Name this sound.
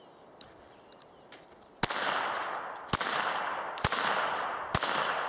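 revolver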